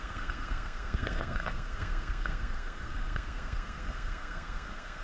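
Floodwater in a swollen creek rushing past in a steady, even rush, with low rumbling from wind on the microphone. A few faint clicks between one and two seconds in.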